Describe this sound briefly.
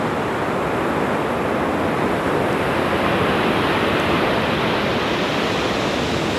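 Ocean surf breaking and washing up the beach, with wind buffeting the microphone.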